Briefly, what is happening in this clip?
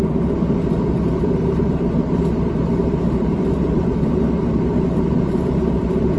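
Evaporator fan of a GE GTH18XCTZRBB refrigerator running in the freezer behind its grille, a steady hum with a low rumble from a fan motor that is going bad.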